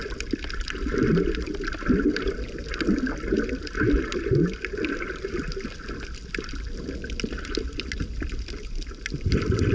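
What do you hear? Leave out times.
Water heard with the microphone under the surface.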